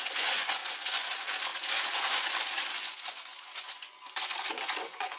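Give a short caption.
Clear plastic wrapper crinkling and rustling in irregular surges with short pauses as it is handled and turned over.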